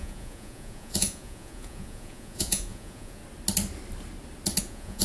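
Computer mouse clicking faintly: about half a dozen short clicks and quick pairs of clicks, spaced roughly a second apart.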